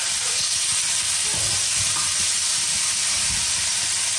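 Tomato and sweet potato slices sizzling in a frying pan as they are turned with a fork, with a brief louder hiss about half a second in.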